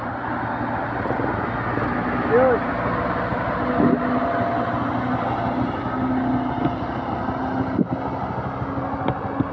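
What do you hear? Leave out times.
Motorcycle engine and a cargo truck's engine running at road speed with tyre and road noise.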